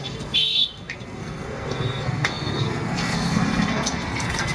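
A vehicle horn toots once, briefly, about half a second in, over steady street traffic noise. After that an egg cracked into the hot oiled iron wok starts sizzling, and the ladle clinks against the wok now and then.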